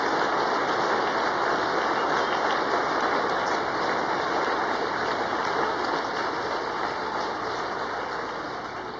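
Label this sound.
audience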